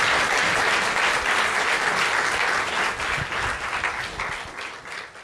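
Audience applauding after a talk: dense clapping that is loud at first and gradually dies away, fading out at the very end.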